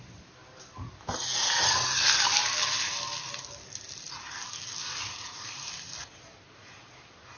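Milk poured into a saucepan of hot foaming butter for a roux-based cheese sauce, hissing suddenly about a second in, then fading to a softer sizzle as it is stirred with a silicone spatula.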